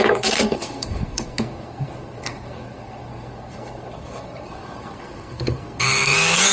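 Pliers clicking and scraping on a Dremel rotary tool's metal collet nut as the bit is changed, then a few faint clicks. About five and a half seconds in, the Dremel switches on and spins up, its whine rising steadily in pitch.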